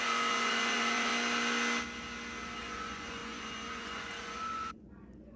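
Cordless stick vacuum motor running with a steady whine over a rush of air. About one and a half seconds in it drops noticeably quieter, and near the end it cuts off suddenly.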